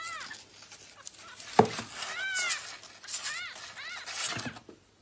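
A kitten mewing, several short high-pitched mews that rise and fall in pitch, with a sharp knock about one and a half seconds in and a softer thump near the end.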